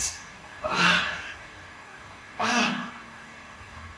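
A man's heavy breathing under strain while pressing dumbbells overhead: a short sharp breath at the start, then two forceful voiced exhalations, about a second and about three seconds in, one per rep. This is the effort of working near muscle failure.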